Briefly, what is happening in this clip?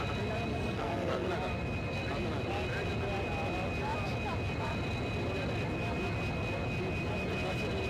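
Diesel locomotive engine running close by, a loud steady drone with a constant high whine over it, and people's voices mixed in.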